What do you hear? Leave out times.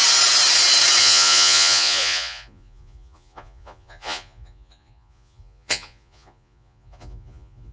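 Angle grinder cutting a groove into the hardened inner race of a worn, pitted differential bearing so that it can be split off with a chisel.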